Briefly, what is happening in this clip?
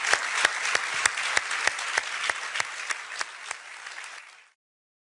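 Audience applauding in an auditorium.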